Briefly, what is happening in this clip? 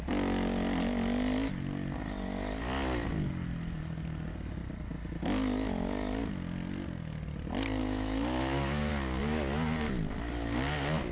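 Honda CRF250R dirt bike's single-cylinder four-stroke engine revving up and down again and again as it is ridden hard along a rough trail.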